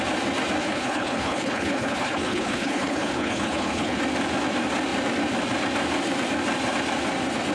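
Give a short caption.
Freight train of covered hopper cars rolling past close by: a loud, steady rumble and rattle of steel wheels on the rails.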